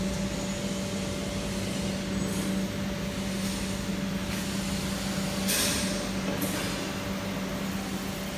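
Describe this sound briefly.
Steady hum of factory machinery, a constant low drone over a wash of noise.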